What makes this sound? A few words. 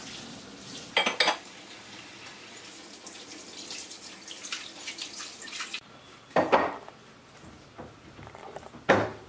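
dishes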